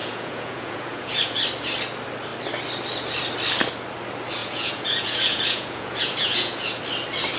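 Military macaw squawking: harsh, raspy calls in four short clusters. A single sharp click about three and a half seconds in.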